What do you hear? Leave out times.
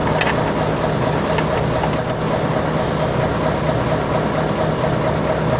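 An engine idling steadily, with a faint click or two from small metal parts being handled.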